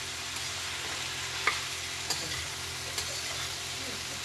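Diced potatoes, onion and falar frying in oil in a kadhai: a steady sizzle while a steel spatula stirs them, clinking sharply against the pan four times.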